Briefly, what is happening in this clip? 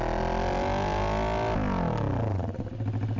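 Inline-four Kawasaki Ninja sport bike accelerating through an SC-Project slip-on exhaust.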